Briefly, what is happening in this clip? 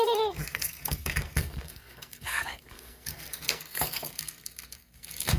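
Keys jingling and clinking with rustling handling noise as a door lock is worked and will not open yet.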